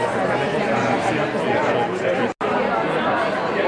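Crowd chatter: many people talking at once, no single voice standing out. The sound drops out completely for an instant about two-thirds of the way through, then the chatter carries on.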